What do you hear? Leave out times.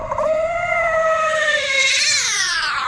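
A long, drawn-out cat-like yowl.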